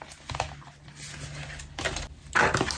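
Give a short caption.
Rustling and scraping of a cardboard makeup-palette package being opened, the palette slid out of its sleeve.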